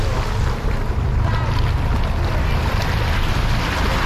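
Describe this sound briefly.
Wind buffeting the microphone, a gusty low rumble, over the soft, steady wash of small waves on the shore.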